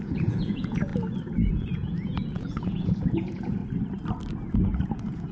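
Muffled underwater noise picked up by a camera held in the sea: a steady low rumble of moving water with scattered clicks and a few dull thumps.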